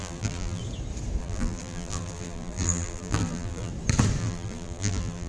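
Basketball bouncing on a concrete court during play: a run of irregularly spaced thuds, about seven in all.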